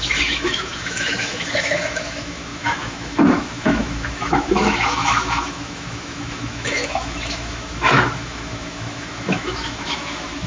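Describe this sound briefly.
Coolant being poured from a plastic jug into a raised radiator hose, filling a GM truck's cooling system to push the air out. The pouring comes in two stretches, with a few sharp knocks of the jug and hose being handled.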